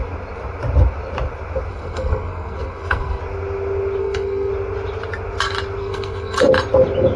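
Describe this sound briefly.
Small metal clicks and clinks as the parts of an outboard ignition distributor are handled and worked apart by gloved hands.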